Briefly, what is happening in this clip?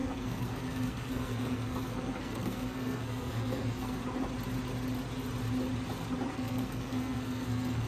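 SAGA A3 Pro decal die-cutting plotter running as its cutting head works across a holographic sticker sheet: a steady low motor hum.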